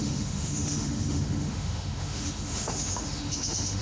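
Songbirds chirping and trilling in short, high phrases over a steady low hum, with one light knock about three seconds in.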